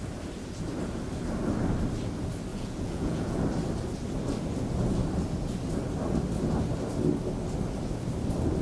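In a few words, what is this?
thunder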